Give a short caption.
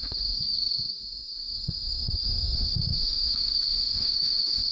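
A steady, high-pitched chorus of insects chirping without a break, with scattered low thumps and rustles under it.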